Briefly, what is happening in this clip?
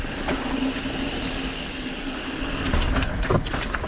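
Mountain bike rolling fast down a dirt trail over dry leaves.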